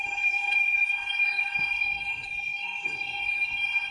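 Level crossing audible warning alarm sounding: a steady high tone with a short rising yelp repeated about twice a second over it, cutting off suddenly about four seconds in. The alarm is faulty, which the uploader calls broken.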